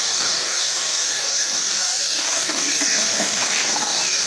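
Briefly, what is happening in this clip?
Toilet flushing.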